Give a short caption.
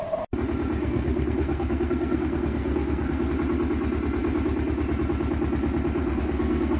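Small 30 hp Antonio Carraro tractor's diesel engine running steadily with an even, rapid pulse as the tractor drives along.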